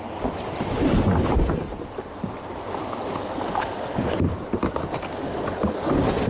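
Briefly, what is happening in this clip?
Kayak paddling: irregular splashes and knocks as a double-bladed paddle dips into the water and strikes the plastic kayak, over steady wind and water noise on the microphone.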